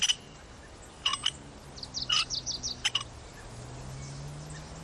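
A short knock, then a few scattered high bird chirps over a quiet background.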